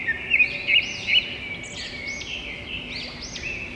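Birds chirping: a run of short, high notes that rise and fall, repeated over a steady high twitter.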